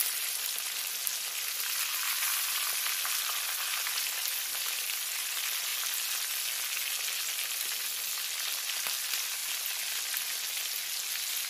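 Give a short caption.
Whole marinated chicken deep-frying in hot oil, sizzling steadily.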